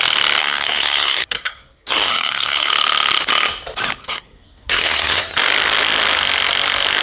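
Impact driver hammering on the bolts of a transmission housing, running in three long bursts with short pauses between them. A steady high whine sits over the rattle.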